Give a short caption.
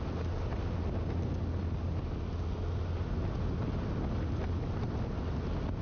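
1948 Ercoupe 415-E's Continental O-200 four-cylinder engine running at takeoff power, a steady low drone with wind rush over it.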